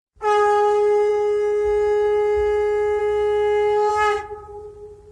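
A conch shell (shankha) blown in one long, loud, steady note of about four seconds. Its pitch dips slightly at the end, and the note then trails away.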